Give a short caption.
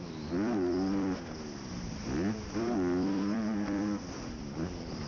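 Honda CRF250R motocross bike's four-stroke single-cylinder engine revving hard through the gears, its pitch climbing and dropping back over and over as the throttle is opened and shut, with a few brief throttle-offs. Heard from the rider's helmet.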